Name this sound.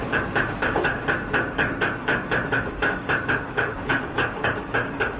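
factory machinery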